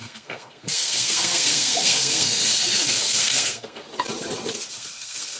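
Kitchen sink tap running in a steady hiss for about three seconds, turned on about half a second in and off about three and a half seconds in, with small clinks and knocks of dishes being handled before and after.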